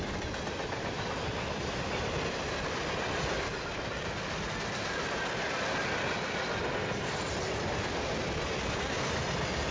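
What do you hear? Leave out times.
Loaded freight cars rolling past on a curve: a steady loud rumble and clatter of steel wheels on rail, with thin, high wheel-flange squeals coming and going as the wheels grind through the curve.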